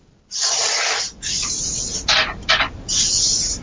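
Felt-tip marker drawing on flip-chart paper: a series of scratchy, hissing strokes, two longer ones followed by a few shorter ones, as the lines of a triangle are drawn.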